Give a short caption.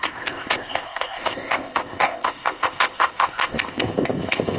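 Stone pestle pounding a spice paste in a stone mortar.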